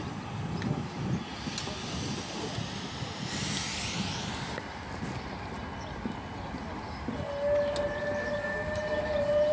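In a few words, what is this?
steam locomotive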